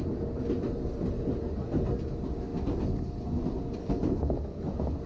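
Enoden commuter train running, heard from inside the car: a steady low rumble of wheels on rail, with a few sharp clacks about three and a half seconds in.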